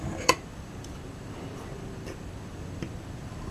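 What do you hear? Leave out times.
Metal table knife and fork clinking against a ceramic plate while cutting into a soft frosted cake.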